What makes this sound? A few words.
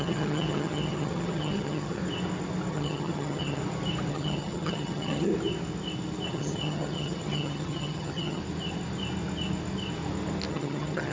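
cricket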